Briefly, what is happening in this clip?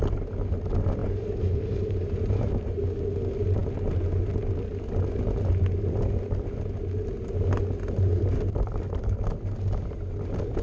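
Mountain bike rolling along a dirt and rock singletrack: steady rumble of knobby tyres on the trail, with small knocks and rattles from the bike over rocks.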